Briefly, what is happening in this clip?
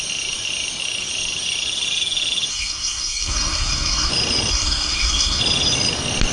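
Night insects, crickets by their sound, chirping in steady, regularly repeated pulses.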